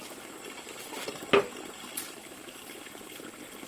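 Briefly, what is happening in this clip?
Steady sound of water with scattered sharp knocks and clicks.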